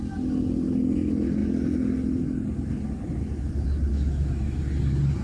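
A motor vehicle engine running with a low steady hum; the sound deepens into a heavier low rumble in the last two seconds.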